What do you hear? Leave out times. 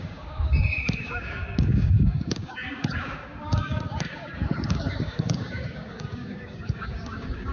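Footballs being kicked and passed on artificial turf: a string of sharp, irregularly spaced thuds of boot on ball.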